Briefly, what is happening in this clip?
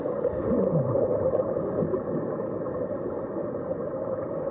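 Underwater noise picked up by a submerged camera: a steady muffled rumble and gurgling of air bubbles, with a constant hum underneath.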